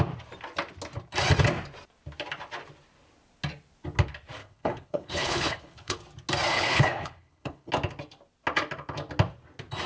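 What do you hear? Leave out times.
DeWalt cordless driver running in several short bursts as it drives screws through the steel mounting plate of a European cabinet hinge into plywood, with small knocks and clicks in between.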